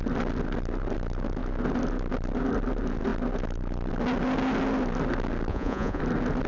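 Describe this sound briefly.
ATV engine running steadily while riding along a dirt trail.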